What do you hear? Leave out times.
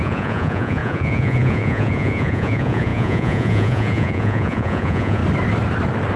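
Honda PCX 160 scooter running at cruising speed through a road tunnel, its engine steady under a dense wash of wind and road noise.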